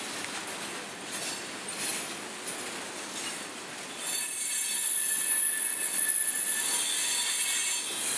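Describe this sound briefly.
Freight cars (boxcars and autoracks) rolling past on steel rails, with a continuous rumble and clatter of wheels and high-pitched wheel squeals that come and go.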